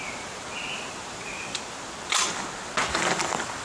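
Misfire of a 12-gauge shotgun: two sharp metallic clicks about two-thirds of a second apart, then a few lighter clicks, as the gun is fired on a very old shell that fails to go off, a dud round.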